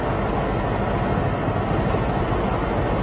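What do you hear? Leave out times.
Steady, unbroken rumble of vehicle noise, heaviest in the low range, with no single vehicle passing or other distinct event standing out.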